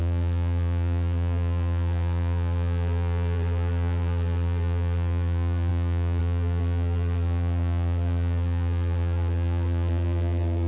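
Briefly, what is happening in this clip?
Cabin noise of a Cessna single-engine light aircraft in flight: the piston engine and propeller drone steadily, a strong deep hum with a stack of even overtones above it.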